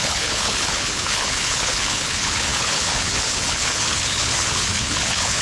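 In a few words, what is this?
dog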